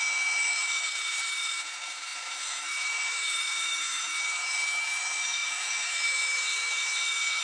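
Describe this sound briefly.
Parkside wood lathe running with a steady electric-motor whine while sandpaper rubs against the spinning wooden workpiece with a hiss. The sanding smooths a surface that the turning tools left rough.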